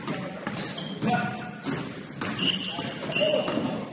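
Basketball being dribbled on a hardwood gym floor, with sneakers squeaking and players' voices calling out.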